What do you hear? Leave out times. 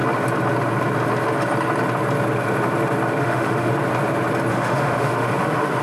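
Drill press motor running steadily as the bit drills a tiny air hole into a small sealed steel frame tube.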